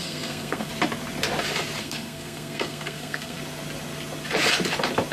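Light clicks and taps from a small lipstick holder being handled and turned over in the hands. A few are spread out, and a closer cluster comes near the end.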